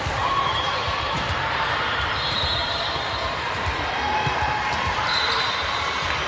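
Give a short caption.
Indoor volleyball gym din: many voices talking and calling out, with balls bouncing and thudding on the hardwood floor throughout and a few short high squeaks.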